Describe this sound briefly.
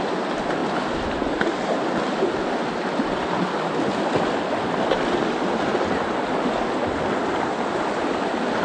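Virgin River water rushing through the narrow canyon: a steady wash of flowing water, broken by a few short sharp knocks.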